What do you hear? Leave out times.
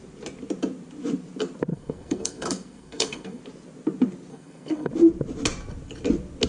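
Nichrome wire being wound onto the metal cutter grid of an icemaker by hand, scraping and clicking irregularly against the grid's frame, with the grid knocking on the wooden workbench.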